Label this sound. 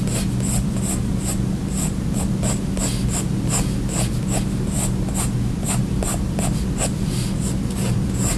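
colored pencil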